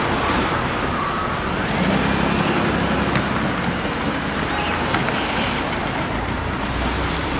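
Street traffic noise: the steady hum of cars on a city road, with a low rumble swelling as vehicles pass, once about two and a half seconds in and again near the end.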